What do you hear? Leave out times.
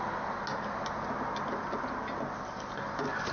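Hand-soldering capacitor leads onto a circuit board: scattered faint ticks and small clicks at irregular intervals over a low steady hiss and hum.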